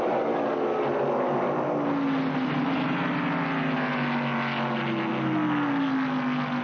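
V8 NASCAR Winston Cup stock cars running at racing speed. The engine note drops in pitch as cars pass, once about one and a half seconds in and again from about four and a half seconds in.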